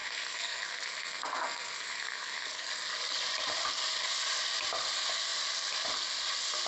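Bottle gourd curry and fried prawns sizzling in hot oil in a nonstick pan while a spatula stirs and scrapes through them, with scattered light knocks of the spatula on the pan. The sizzle grows a little louder about halfway through.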